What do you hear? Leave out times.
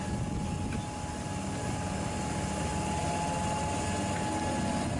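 Comeng electric suburban train.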